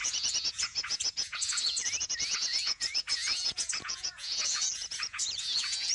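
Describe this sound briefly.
A dense, busy chorus of many small songbirds chattering, chirping and trilling over one another without a break: a pikat lure recording that mixes the calls of small wild birds to draw them in.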